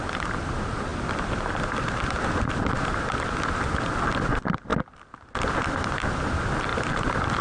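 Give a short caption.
Muffled, steady noise of a bicycle riding in the rain, with wet tyre and wind noise heard through a camera's waterproof case.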